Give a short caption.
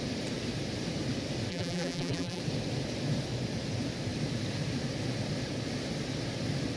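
Steady rush of a shallow stream flowing over a stony bed.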